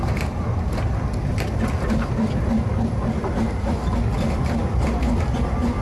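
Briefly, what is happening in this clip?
Narrow-gauge steam locomotive hauling its train: a steady rumble and wheels clicking over the rail joints.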